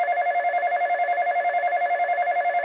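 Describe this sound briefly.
Nishitetsu station platform passing bell, an electric bell warning that a train will pass through without stopping, ringing rapidly and without a break.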